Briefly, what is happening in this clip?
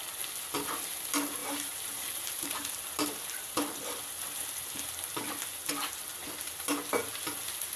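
Chopped capsicum frying in oil in a black pan with a steady sizzle.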